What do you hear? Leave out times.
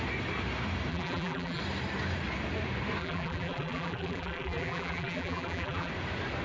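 Coal cars of a unit coal train rolling past: a steady rumble of steel wheels on rail.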